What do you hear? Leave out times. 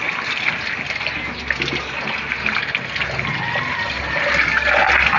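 Tap water running and splashing over pechay (bok choy) leaves being rinsed by hand into a plastic basin.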